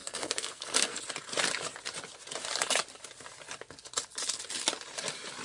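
Paper gift wrapping crinkling and rustling in irregular crackles as hands pull it open.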